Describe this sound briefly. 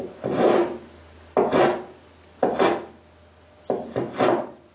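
Hand tool pushed in strokes across the edge of a white oak tabletop, working out a small dent: a rasping swish with each stroke, about eight strokes. The first two are long, the later ones short and quicker.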